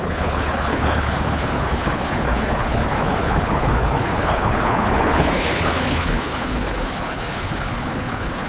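Street traffic with a car engine running steadily underneath, and a vehicle passing about five and a half seconds in.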